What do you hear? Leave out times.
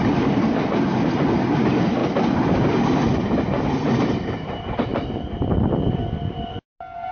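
Level-crossing warning bell ringing in a fast, even repeat while a red Meitetsu electric train runs over the crossing.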